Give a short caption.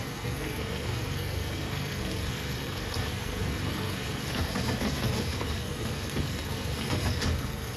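Udon noodles, sausage and cabbage sizzling in sauce in a frying pan.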